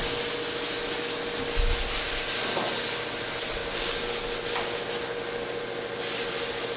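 A steady hiss with a low, even hum under it and a few faint clicks; the hiss cuts off at the very end.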